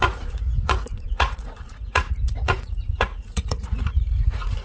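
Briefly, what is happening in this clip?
A steel hand tool striking a hollow concrete block, shaping it.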